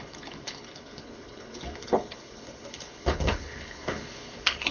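Ginger ale poured from a bottle into a tall glass, faintly pouring and fizzing with small ticks. A low knock comes a little past three seconds in, as of something set down on the wooden counter.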